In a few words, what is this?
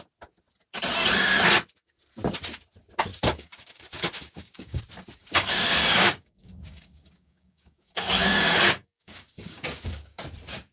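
electric drill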